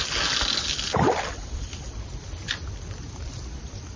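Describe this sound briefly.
Rustling and crunching in dry grass and fallen leaves as someone moves on the bank, coming in a few short bursts with quiet stretches between.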